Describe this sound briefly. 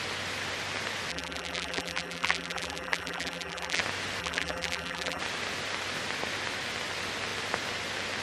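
Steady hiss with scattered small clicks and a faint low hum: the noise floor of a transfer of silent archive film, with no recorded sound.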